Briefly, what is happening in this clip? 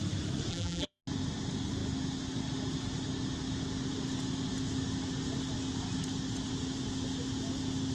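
Steady outdoor background noise.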